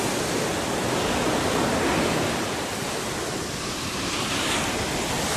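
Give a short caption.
Ocean surf breaking on a beach.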